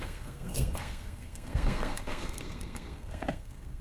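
A few faint, scattered metallic clicks and taps as a small pick tool and fingers work at the C-clip of an Abus Bravus 4000 lock cylinder.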